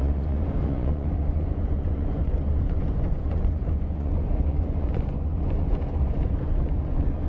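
Vehicle driving along a dirt road, its engine and tyres making a steady low rumble with a constant hum above it.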